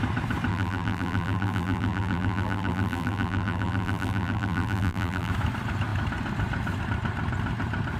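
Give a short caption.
A two-wheel walking tractor's single-cylinder diesel engine running steadily.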